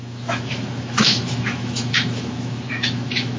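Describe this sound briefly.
A dog just below the kitchen counter.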